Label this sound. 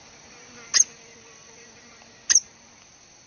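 leaf litter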